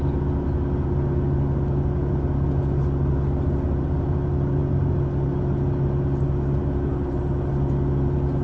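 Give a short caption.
Caterpillar haul truck's diesel engine running at a steady speed while its tray is raised to dump ore, with scattered light ticks and rattles.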